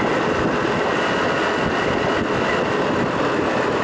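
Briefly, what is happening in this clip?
Steady motor-vehicle engine and road noise.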